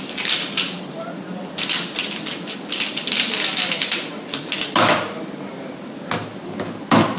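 A Dayan ZhanChi 3x3 speed cube being turned fast, a quick clatter of plastic layer turns. It ends about four and a half seconds in with a loud slap as the solve timer is stopped, and there is another loud knock near the end.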